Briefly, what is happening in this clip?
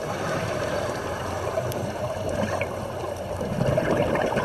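Scuba diver breathing through a regulator, heard underwater.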